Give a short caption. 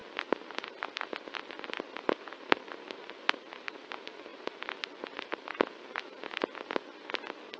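Old-film soundtrack noise: a steady, thin hiss with no bass, broken by many irregular crackles and pops, like a worn black-and-white film print.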